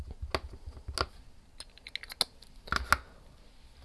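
Small plastic ink pad dabbed against a rubber stamp mounted on a clear acrylic block: light plastic taps and clicks, a few single ones, then a quick run in the middle and two sharper clicks near the end.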